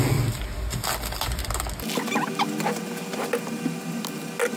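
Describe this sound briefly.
Thin clear plastic bag crinkling and crackling as hands handle it around a stack of paper memo pads.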